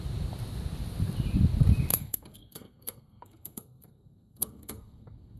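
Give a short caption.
Ratcheting tie-down strap being cranked tight, its pawl clicking sharply in small irregular clusters as the strap pulls the spring-tensioned mower deck back.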